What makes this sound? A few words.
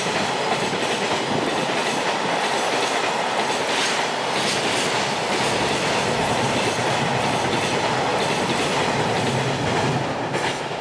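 freight train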